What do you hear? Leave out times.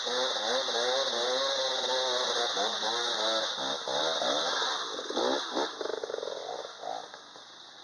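Dirt bike engines revving, their pitch climbing and falling again and again as the bikes ride the trail.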